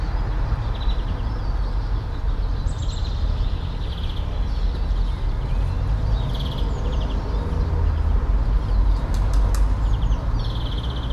all the mornings of the ... - mar 11 2013 mon
Maribor, Slovenia, 11 March 2013, 08:30